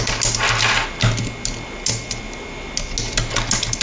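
Typing on a computer keyboard: a quick run of keystrokes in the first second or so, then a few scattered keystrokes, faint.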